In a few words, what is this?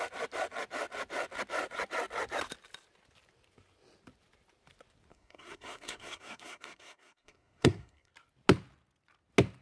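saw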